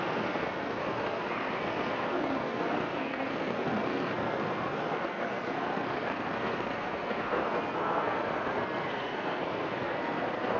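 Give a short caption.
Loud, steady rushing noise of a degraded old camcorder soundtrack in a gymnasium, with no distinct sound standing out.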